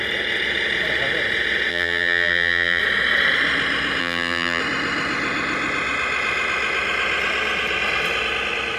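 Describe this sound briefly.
Radio-controlled Komatsu HD405 scale dump truck driving loaded, likely uphill: a steady whine of its electric drive and gears with a lower engine-like hum.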